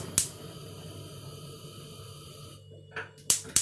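Gas hob's electric igniter clicking about four times a second, twice near the start and again in a run near the end, with a steady hiss of gas between the runs as a burner is lit.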